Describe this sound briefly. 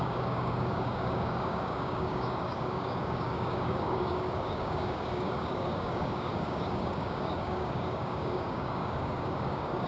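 Steady outdoor background rush at a riverside.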